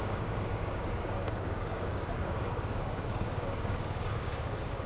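Motorcycle riding over cobblestones: a steady low rumble of engine and tyres on the paving, with no marked change in speed.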